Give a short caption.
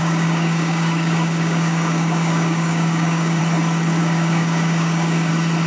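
Hot air rework station blowing steadily onto a circuit board: a constant airy rush over a steady hum. The hot air is reflowing the solder under a tiny replacement connector so that it seats itself on its pads.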